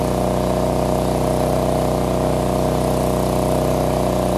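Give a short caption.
Small engine driving a large-capacity water pump, running steadily at constant speed.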